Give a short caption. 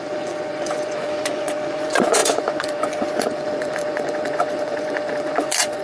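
An Allen key and small screws clicking and tapping against the plastic extruder housing of a Bambu Lab A1 Mini as it is unscrewed and taken apart. The sounds come as scattered sharp clicks.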